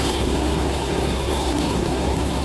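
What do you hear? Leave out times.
Homemade stump grinder powered by a Honda GX390 single-cylinder four-stroke engine, running steadily under load as its Blueshark M1 cutting wheel grinds into a stump. The engine note runs under a steady hiss of wood being chewed and chips thrown.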